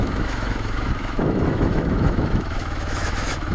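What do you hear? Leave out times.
Hero XPulse 200 motorcycle's single-cylinder engine running under load on a steep, slippery dirt-track climb.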